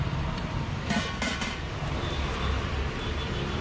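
Steady street traffic rumble, with a brief clatter of steel serving bowls a little over a second in.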